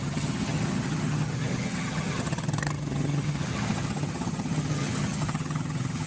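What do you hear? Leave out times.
ATV engines running under load as quads, a Can-Am among them, churn through a deep mud-and-water trail. The engine pitch wavers a little as the riders work the throttle.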